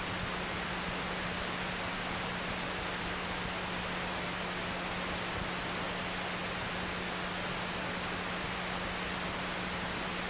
Highly Amplified Tape Machine Noise Floors (Morphagene-formatted)
This Reel contains 8 Splices of noise floor sounds captured from four tape machines playing back blank tape. These sounds were then heavily amplified, resulting in a variety of noise textures to be played back on the Morphagene. They include:
A Nagra 4.2, playing back tape at (1) 15ips, (2) 7.5ips and (3) 3.75ips as well as (4) at 3.75 through its internal speaker.
(5) A Panasonic RQ-194S playing back tape at 3.75ips
(6) A TEAC X-2000R playing back tape at 7.5ips
A Sony Walkman playing back tape at its (7) "Fast" and (8) "Slow" speeds.
Be sure to check out the other entries in our Noise Reel series:
Happy patching!